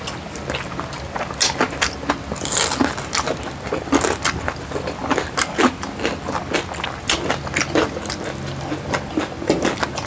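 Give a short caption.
Close-miked chewing and crunching from two people eating crispy pata (deep-fried pork knuckle) and fried rice by hand. It comes as irregular sharp crunches, bites and mouth clicks.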